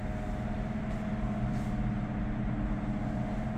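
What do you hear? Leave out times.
Steady low hum of running machinery.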